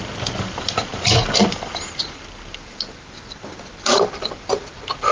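A few scattered clicks and taps of test-lead plugs being pulled from and pushed into a multimeter's input jacks, the sharpest click about four seconds in.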